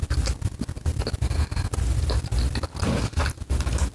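A person chewing a mouthful of spaghetti: a run of small, quiet mouth clicks.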